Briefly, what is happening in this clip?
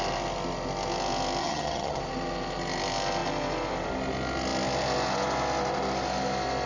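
Homemade mini wood lathe driven by a salvaged water-pump electric motor, running steadily with a hum as it spins a wooden blank; a rushing hiss swells and fades several times.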